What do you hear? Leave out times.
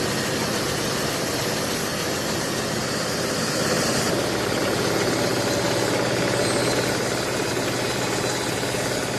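Large band saw running steadily while its blade cuts through wooden planks, a continuous machine hum with a few steady tones.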